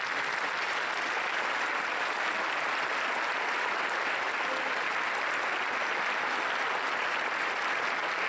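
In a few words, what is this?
applause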